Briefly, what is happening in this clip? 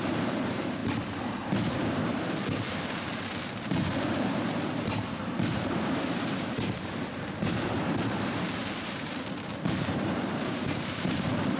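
65 mm fireworks shell cake firing in quick succession.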